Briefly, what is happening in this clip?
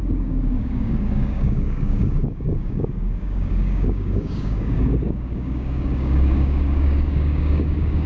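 Car engine and road noise heard from inside the cabin while driving in city traffic.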